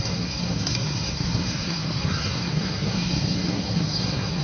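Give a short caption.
Steady outdoor background noise.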